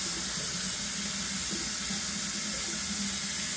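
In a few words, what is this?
water tap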